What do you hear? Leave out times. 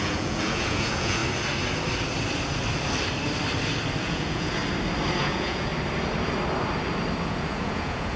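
Airplane passing overhead: a steady rumbling engine noise with a high whine that falls slowly in pitch.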